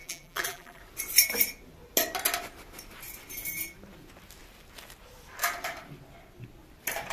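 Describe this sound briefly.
Tableware clinking: spoons, glasses and dishes knocked together about a dozen times at irregular intervals, each a short sharp clink with a brief ring, as tea things are handled.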